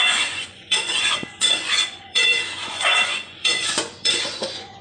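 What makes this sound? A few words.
spatula stirring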